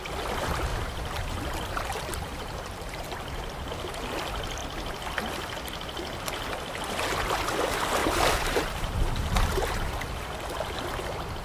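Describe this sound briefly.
Rushing, splashing water that swells louder and fades back several times.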